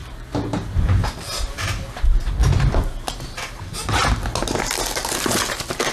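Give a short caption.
Foil wrapper of a trading-card pack crinkling and tearing as it is opened by hand, in irregular crackling bursts.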